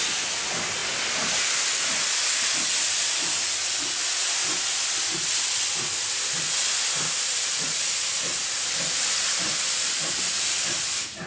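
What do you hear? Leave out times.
Loud, steady hiss of steam from GWR 57xx pannier tank locomotive no. 5764 as it pulls out.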